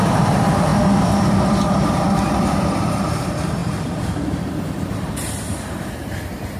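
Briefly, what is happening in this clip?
Air horn of a CSX freight train's lead GE ET44AH locomotive, sounded in a series of blasts: two long ones, shorter ones after them, and a final long blast that is the loudest, as the locomotives pass close by. After the horn stops the engines and the rolling cars rumble and rattle past.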